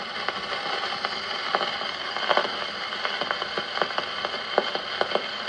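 Surface noise of a shellac 78 rpm record on an acoustic gramophone: a steady hiss with frequent irregular clicks and crackles as the needle runs through the lead-in groove.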